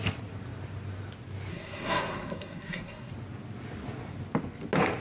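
Handling noise from a spot welder's power cord: faint rustling, a small click, then one sharp knock near the end.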